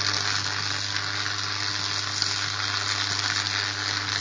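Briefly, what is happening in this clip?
Sustained electrical arc fault burning at the top of a power-line pole: a steady, loud sizzling hiss with a constant low electrical hum underneath.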